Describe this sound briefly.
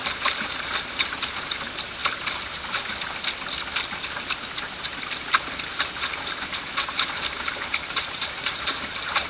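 Small ripples lapping against a plastic boat hull.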